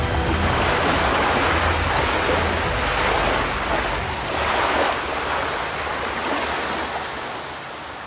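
Sea waves washing onto the shore in several slow surges of rushing noise, tapering off near the end.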